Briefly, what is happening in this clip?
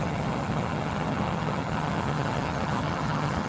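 Small waves breaking and washing up a sandy beach, a steady rush of surf with wind rumbling on the microphone.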